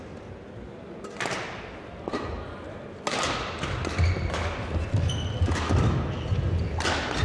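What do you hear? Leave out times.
Badminton rally.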